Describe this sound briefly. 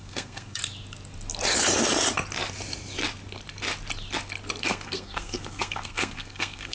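Close-miked eating of stir-fried udon noodles in black bean sauce by hand: steady wet chewing and small mouth clicks.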